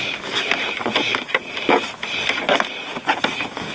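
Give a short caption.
Irregular clicks, scrapes and rustling of a thin power cable being pushed by fingers into the gap between the windshield and the plastic A-pillar trim.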